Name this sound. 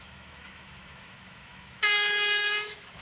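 light-rail train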